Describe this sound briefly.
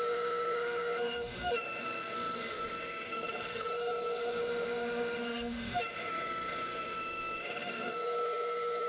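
5-axis CNC router's HITECO spindle whining steadily while milling a wooden sculpture, with the rushing noise of the cut.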